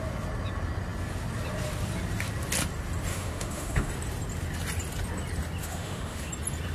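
Outdoor background noise: a steady low hum with a few short, sharp clicks scattered through it, the loudest about two and a half seconds in.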